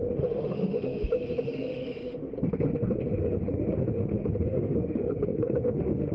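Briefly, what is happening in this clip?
Scuba diver breathing through a regulator, heard underwater.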